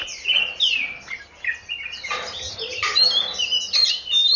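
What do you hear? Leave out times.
Several caged songbirds singing and chirping at once, a dense mix of overlapping whistles and chirps.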